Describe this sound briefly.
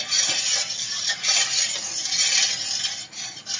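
Metal spoon stirring a thin liquid mixture of coconut milk and melted margarine in a stainless steel pot, scraping and clinking steadily against the sides and bottom.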